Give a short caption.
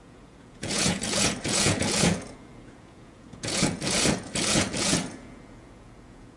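Industrial single-needle sewing machine stitching a blouse seam in short bursts.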